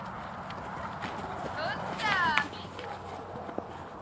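A dog running over snow with a few light knocks and footfalls, and about two seconds in a short, loud cry that falls in pitch.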